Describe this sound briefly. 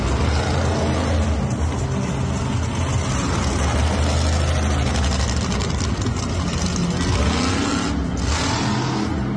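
Monster truck engine running loud and revving, its pitch climbing and dropping back as the truck drives around the arena floor.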